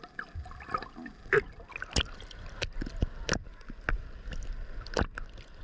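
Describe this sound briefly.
Ocean water sloshing and splashing close to the microphone at the waterline, gurgling while it dips under.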